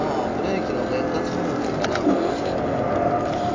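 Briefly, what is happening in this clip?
In-cabin sound of a Lexus LC500's 5.0-litre V8 on track. It starts high as the car brakes and shifts down.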